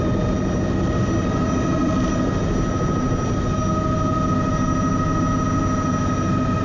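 Bell 206B JetRanger III helicopter heard from inside its cabin: the Allison 250 turboshaft's steady high whine over the low, fast beat of the main rotor, running at flight power.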